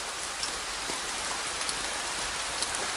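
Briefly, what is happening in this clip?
Steady rain falling on pavement: an even hiss with a few single drops ticking now and then.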